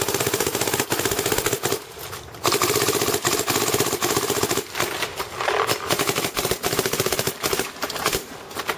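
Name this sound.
paintball marker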